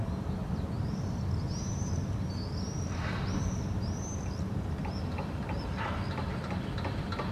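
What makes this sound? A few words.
birds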